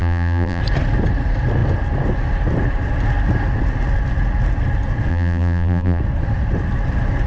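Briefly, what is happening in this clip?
Wind rushing over the microphone and tyre-on-road rumble from a road bike descending at speed. Small ticks and knocks come through from the road surface, over a faint steady whine.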